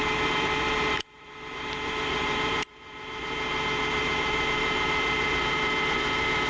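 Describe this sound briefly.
12 V DC electric linear actuator running as it extends its rod, its geared motor giving a steady whine.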